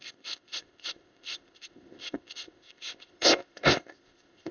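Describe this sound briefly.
Crinkle-cut knife chopping through a carrot onto a cutting board: a run of quick, light chops.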